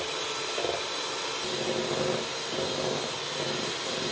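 Electric hand mixer running steadily at speed, its wire beaters whisking raw egg whites into froth in a plastic bowl.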